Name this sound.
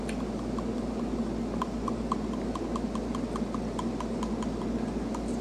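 room hum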